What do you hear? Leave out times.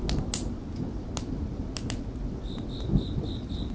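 Layered ambience of rolling thunder, rain hiss, crickets and a crackling wood fire.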